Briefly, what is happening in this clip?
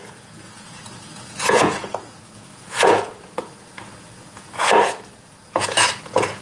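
Chinese cleaver chopping a peeled winter bamboo shoot into chunks on a wooden cutting board.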